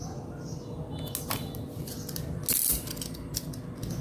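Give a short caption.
Shrink-wrapped cardboard toy box being handled.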